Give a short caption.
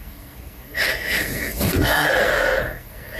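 A person building up to a sneeze: a run of hitching, wheezy gasping breaths.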